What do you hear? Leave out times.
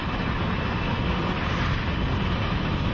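A car driving, heard from inside the cabin: steady engine, tyre and wind noise.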